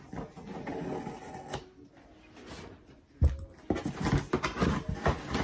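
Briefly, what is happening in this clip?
Cardboard boxes being handled.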